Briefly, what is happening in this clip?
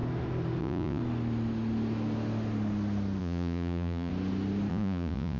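Sea-Doo jet ski engine running at cruising speed over the rush of water and wind, its pitch sagging a little, rising again.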